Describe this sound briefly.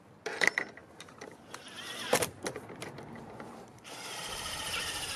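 Cordless drill-driver running in short spells as it drives screws into a plastic gate-latch striker, with sharp clicks and knocks between the runs.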